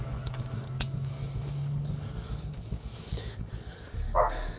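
Metal handcuffs clicking shut on a suspect's wrists, a few sharp clicks in the first second, over a low steady drone. Near the end comes a short yelp-like cry, then a sharp snap.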